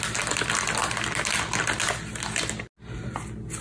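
Plastic bacon packaging crinkling as a slab of bacon is pulled out of it, a quick run of small crackles that cuts off abruptly about three seconds in.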